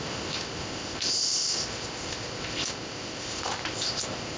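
Game cards being handled: a short papery slide of one card over another about a second in, then a few light clicks and taps as a card is laid down.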